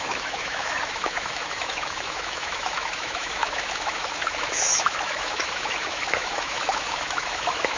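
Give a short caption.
A brook babbling and trickling steadily, slowly growing louder.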